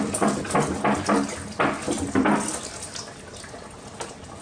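Water pouring from a plastic jug into the top of a stacked plastic planter, glugging in quick irregular gulps, then settling into a quieter steady pour about two and a half seconds in.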